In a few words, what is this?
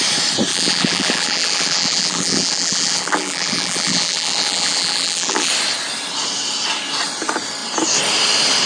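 heat gun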